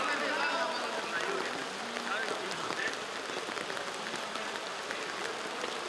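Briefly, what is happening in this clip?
Steady rain falling on an open football pitch.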